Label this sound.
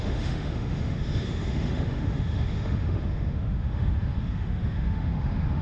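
jet engine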